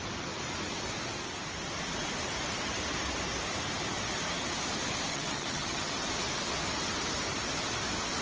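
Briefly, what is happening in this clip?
Rushing water of a rocky mountain stream and Hiji Falls, a steady hiss.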